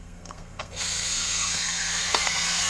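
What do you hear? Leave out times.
Cordless drill-driver running screws into the starter housing of a Stihl MS290 chainsaw.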